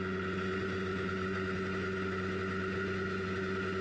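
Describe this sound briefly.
Simson Schwalbe KR51/2 scooter's 50 cc single-cylinder two-stroke engine running at a steady pitch while cruising, heard close up from a camera mounted on the scooter.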